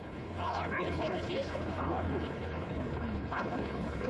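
Scattered indistinct voices over a steady low road rumble.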